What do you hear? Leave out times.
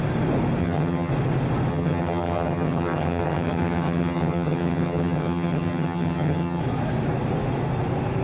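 A 2016 Yamaha R1's crossplane inline-four idling steadily while the bike waits to go out on track.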